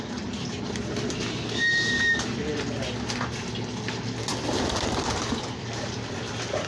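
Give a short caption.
Domestic pigeons cooing low and steadily.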